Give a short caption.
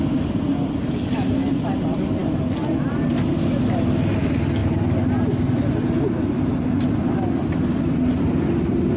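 Busy outdoor market ambience: a steady low hum with faint background voices and the odd light clink.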